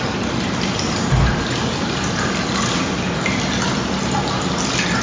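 Hot-spring water trickling into a wooden bath tub: a steady splash of running water with scattered drips. A single low thump about a second in.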